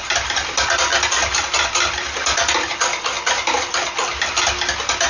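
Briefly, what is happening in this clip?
Wire whisk beating in a stainless steel bowl, a quick steady clatter of the wires against the metal as oil is drizzled in and the egg-and-mustard base emulsifies into a mayonnaise.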